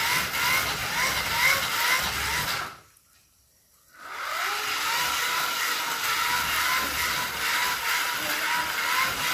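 Small handheld air blower fanning the charcoal under a grill, whirring with a whine that wavers in pitch. It cuts off about two and a half seconds in, then spins back up with a rising whine a second and a half later and runs on steadily.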